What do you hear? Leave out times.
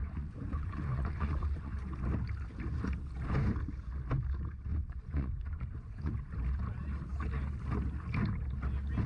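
Sea water splashing and sloshing around a surf kayak as it is paddled through small surf, with many irregular paddle and wave splashes. A constant low rumble of wind and water buffets the microphone.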